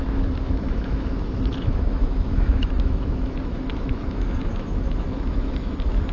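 Steady low rumble of wind on the microphone and rolling tyres while riding along old pavement, with a faint hum and scattered light ticks.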